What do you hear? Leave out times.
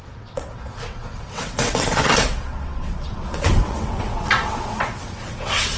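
Sheet of carbon-fibre vinyl wrap rustling as its backing liner is peeled away and handled, in several irregular noisy bursts.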